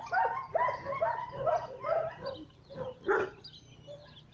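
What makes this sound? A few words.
dog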